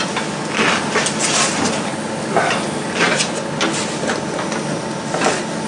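Light handling sounds: a few soft clicks and rustles as a sheet of card is handled and put up against a shelf.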